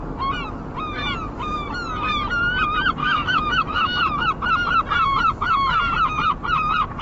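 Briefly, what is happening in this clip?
A flock of geese honking, many short calls overlapping.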